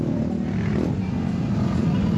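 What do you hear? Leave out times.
Many big motorcycles pulling away together, their engines running and revving.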